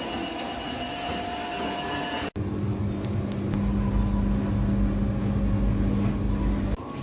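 Steady mechanical hum with a few held tones, cut off abruptly about two and a half seconds in and replaced by a louder, deeper rumble with a steady low tone, which stops suddenly near the end.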